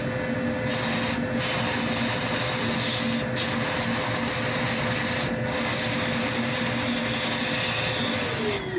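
Sandblasting gun in a blast cabinet blasting abrasive onto rusty sheet steel: a steady hiss over a constant motor hum, with a few short dips. Near the end the hum winds down in pitch and the blasting cuts off as the circuit breaker trips.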